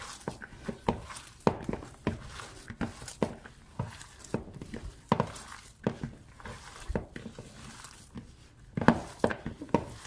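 A hand kneading minced meat with chopped green pepper, garlic and spices in a bowl: irregular soft clicks and knocks as the fingers work the mixture against the bowl, a little busier near the end.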